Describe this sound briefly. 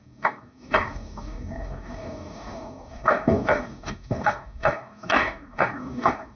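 Kitchen knife chopping cauliflower stalks and leaves on a cutting board.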